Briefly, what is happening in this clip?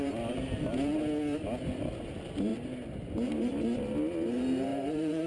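Two-stroke dirt bike engine on the move, its pitch rising and falling over and over as the throttle opens and closes and the gears change. Low rumble from the ride runs underneath.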